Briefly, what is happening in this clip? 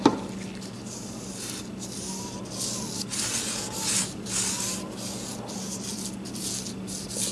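Gloved fingers rubbing over an epoxy-cast corn-cob knife handle.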